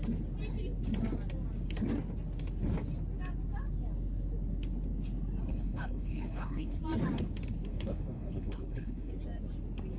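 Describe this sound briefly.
Inside the cabin of a moving MAZ-203 low-floor city bus: a steady engine and road drone with scattered rattles and knocks from the body and fittings.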